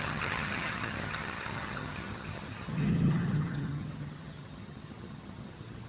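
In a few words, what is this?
applause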